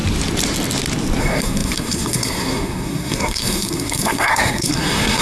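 Scattered small clicks and rattles of a hard wobbler and its treble hooks as gloved hands work them out of a pike's mouth, with a cluster of sharp clicks near the end.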